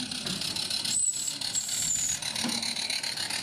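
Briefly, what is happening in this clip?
Garden-railway model train running past on the track, a steady hiss and rolling clatter of the wheels.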